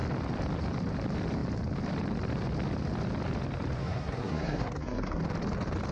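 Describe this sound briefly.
Honda Civic Type R's turbocharged four-cylinder engine driven hard through an autocross course, mixed with heavy wind buffeting on the outside-mounted microphone.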